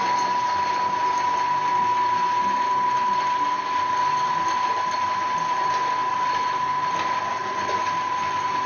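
Commercial coffee grinder, modified for grain, switching on suddenly and running with a steady whine as it grinds oven-roasted corn kernels.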